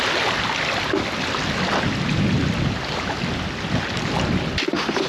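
Wind and small waves lapping at a stony lakeshore, a steady rushing wash of water and air, with a few light clicks.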